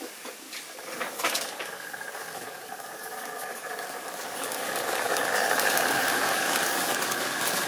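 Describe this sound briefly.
Model railway freight train running past close by: the locomotive's small electric motor whirs and the tank wagons' wheels click over the rail joints.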